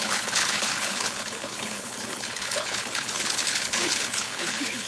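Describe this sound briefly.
Dry dog kibble pouring from a bag into a plastic storage bin: a dense rattling patter of pellets striking the plastic and each other, slowly growing quieter.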